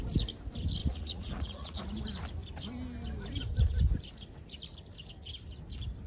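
Small birds chirping over and over in quick short notes, with wind rumbling on the microphone in gusts, the strongest about three and a half seconds in.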